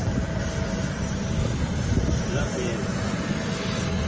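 Steady wind buffeting a handheld phone microphone, rumbling low, over a constant thin whine from a parked jet airliner, with faint voices.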